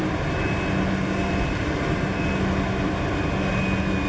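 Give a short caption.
Large Liebherr R974 crawler excavator's diesel engine and hydraulics working hard as it digs and loads a haul truck, with a low, regularly pulsing hum under a steady whine.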